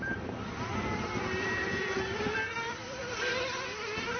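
Several 1:10 nitro RC touring cars' small two-stroke glow engines running at high revs around the track, a steady high-pitched buzz whose pitch wavers and slowly climbs as the cars accelerate and lift through the corners.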